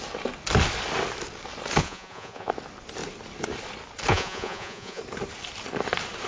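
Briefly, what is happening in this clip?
A hoe striking into dry soil in repeated, irregular blows to dig up taro, with soil and roots scraping and crumbling.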